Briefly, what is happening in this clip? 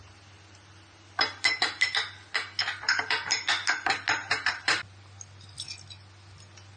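Ice cubes and glassware on a kitchen counter: a quick run of clinks as ice drops into ceramic mugs.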